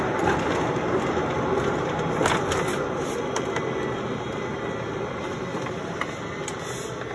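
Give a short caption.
Ford F-150 pickup's engine and road noise heard from inside the cab, dying down steadily as the truck slows to a stop. The driver is coasting down to idle to check for the high idle he ties to a P0122 throttle position code.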